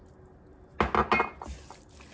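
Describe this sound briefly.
Silicone spatula stirring and mashing a wet grated-cassava and milk batter in an enamel bowl: a steady run of small wet squishing and scraping sounds.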